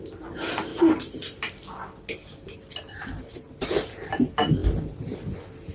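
Metal spoon and fork clinking and scraping against a ceramic bowl during a meal: a scattered series of faint, short clicks.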